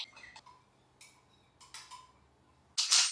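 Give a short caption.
Kitchen utensil sounds: a metal spoon scraping and clinking against a ceramic bowl and a glass measuring jug, in a string of short scrapes and clinks.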